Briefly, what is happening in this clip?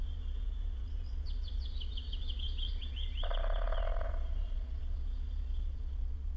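Garden birds calling over a loud, steady low hum.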